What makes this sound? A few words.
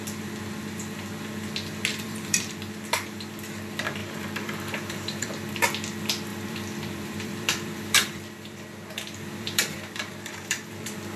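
spoon in pot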